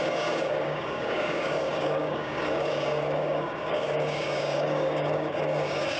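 Wood lathe running with a steady motor hum as a hand turning tool cuts a long wooden spindle, the cutting hiss swelling and fading.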